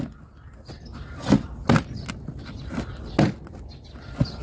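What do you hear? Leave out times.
Sticky pita dough slapped down and folded by hand in a plastic tub.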